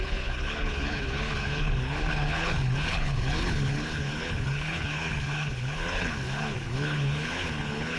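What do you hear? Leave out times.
Stand-up jet ski's engine running under way, its pitch rising and falling over and over as the throttle and hull work the water.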